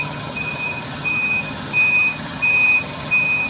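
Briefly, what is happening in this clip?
Heavy diesel machinery running.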